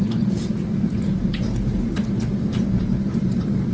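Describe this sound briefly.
Close-miked eating sounds: wet chewing and lip smacking as rice and pork trotters are eaten by hand, in short scattered clicks over a steady low hum.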